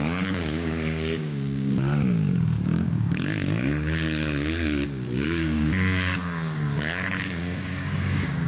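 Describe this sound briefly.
Pit bike engine revving hard and letting off again and again as it is ridden around a motocross track.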